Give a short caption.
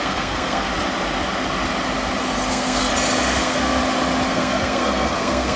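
Massey Ferguson 7726 tractor running steadily under load, pulling a Massey Ferguson 2190 large square baler at work, with a regular low pulsing under the engine note.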